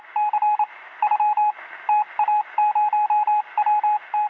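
Morse-code-style beeping: a single steady tone keyed on and off in short and longer pulses, over a hiss of radio static.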